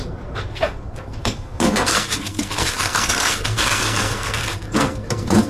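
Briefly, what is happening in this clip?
Stainless steel lids and metal tongs clanking on a hot dog cart's steam table, in many short, sharp knocks over a steady low hum.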